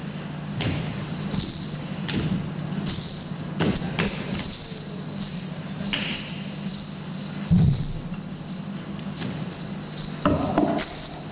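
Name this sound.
bells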